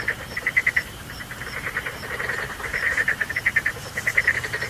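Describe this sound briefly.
Frogs croaking: repeated bursts of fast, pulsed croaks following one after another.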